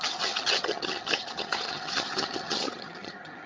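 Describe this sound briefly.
Foil trading-card pack being torn open and its wrapper crinkled.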